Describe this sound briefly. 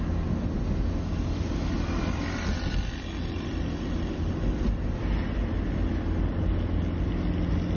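Car engine running steadily with road noise while driving.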